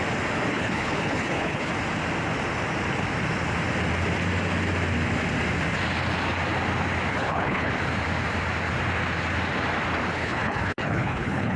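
Steady rushing outdoor noise with a low engine hum from about three and a half seconds in, typical of a vehicle idling nearby. The sound cuts out for an instant near the end.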